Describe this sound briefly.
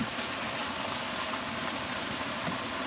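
Small home-made water-turbine generator running in a stream.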